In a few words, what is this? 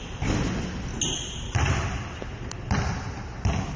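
basketball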